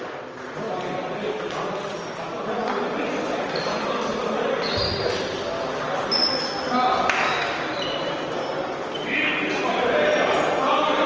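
Table tennis balls clicking off bats and tables in quick, irregular rallies at several tables at once, over a murmur of voices in an echoing sports hall.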